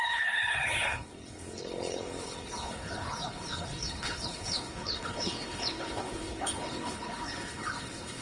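A rooster of native village chickens crowing, one loud held crow that ends about a second in. After it come quieter, lower calls from the flock, over faint rapid high chirping.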